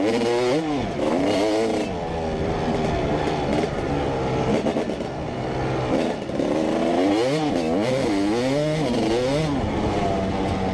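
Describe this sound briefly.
Dirt bike engine heard from the rider's helmet camera, revving up and dropping back again and again as the rider accelerates and shifts.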